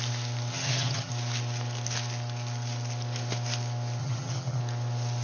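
Footsteps and rustling as several people push through dense brush and dry undergrowth, heard as scattered short brushing strokes. Under them runs a loud, steady low hum.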